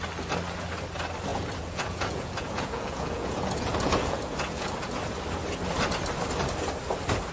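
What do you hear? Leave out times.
Pickup truck driving on a dirt and gravel road: a low, steady engine hum with tyres crackling over the gravel.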